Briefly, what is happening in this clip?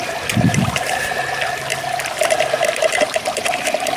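Sugar-free drink powder tipped from its packet into a plastic measuring jug of water and stirred in: a soft trickle with scattered light clicks and taps.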